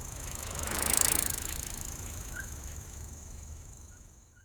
Sound effects > Other mechanisms, engines, machines
bicycle rideby stereo 02
Ride by of an old Panasonic (!) 10 speed coasting down a roughly paved road. Recorded by a Tascam X8 in stereo 1 foot off the ground pointing at the pedals; so the bike pans from one side to the other as it passes. This sample has more tire sound.
chain, wheel, bike